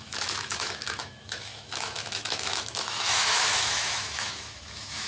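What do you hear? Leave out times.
Plastic packet of small seed beads being handled and crinkled, with many sharp clicks and rustles.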